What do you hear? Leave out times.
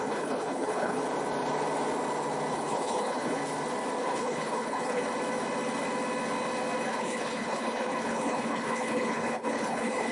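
Horizontal boring mill's spindle driving a disc-shaped milling cutter through a metal block under coolant spray: a steady machining whine with several held tones over a hiss.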